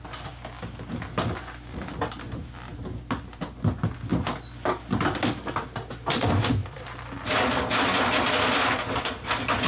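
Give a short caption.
Scattered knocks, clicks and scraping from a metal step stool and the plastic doors of a reptile enclosure rack being handled.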